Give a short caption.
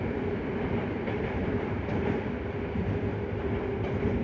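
Yokohama Blue Line 3000A subway train running through a tunnel, heard from inside the car.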